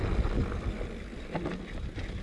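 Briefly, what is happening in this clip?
Mountain bike riding fast down a dirt singletrack: wind rushing over the microphone and tyres rolling over dirt, with many short clattering knocks as the bike hits roots and rocks.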